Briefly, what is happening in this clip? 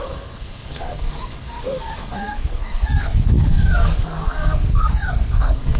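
Husky puppies whimpering: many short, high-pitched whines that rise and fall in pitch.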